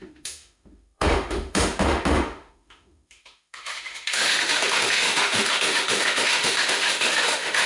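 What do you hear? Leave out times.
Ice shaken hard in a metal cocktail shaker.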